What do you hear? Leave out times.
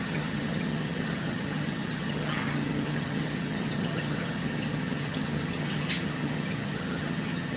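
A low steady hum.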